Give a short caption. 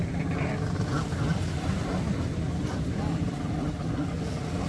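Jet ski engine running and revving up and down as the rider turns and sprays across the water.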